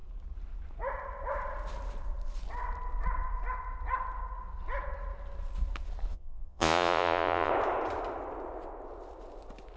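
A dog barks in short repeated bursts at the stag it has found. About six and a half seconds in comes a single loud hunting-rifle shot, its report echoing away for a few seconds.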